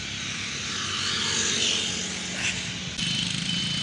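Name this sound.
rumble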